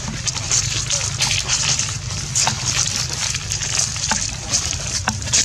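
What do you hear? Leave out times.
Dry leaf litter crackling and rustling underfoot in many small irregular snaps, over a steady low hum.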